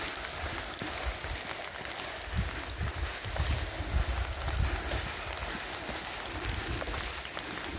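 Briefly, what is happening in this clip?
Light rain falling outdoors: a steady soft hiss with scattered drop ticks, while gusts of wind buffet the microphone now and then.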